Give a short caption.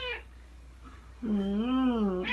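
Ragdoll cat meowing at its owner who is getting ready to go out.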